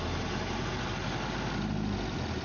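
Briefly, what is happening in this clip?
1914 Ford Model T's four-cylinder flathead engine running as the car is driven.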